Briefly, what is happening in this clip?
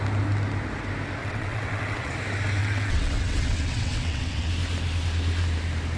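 Road traffic.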